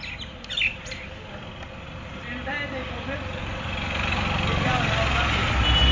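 A motor vehicle approaching, its engine and road noise rising steadily over the second half and loudest at the end, with a few short chirps near the start.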